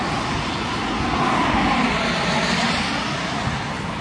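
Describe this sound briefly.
A passing vehicle.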